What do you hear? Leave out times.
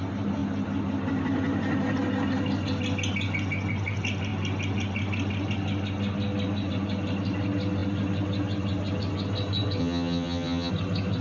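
Homemade belt-driven lathe running: the electric motor hums steadily while the V-belts and stepped pulleys whir and the chuck spins.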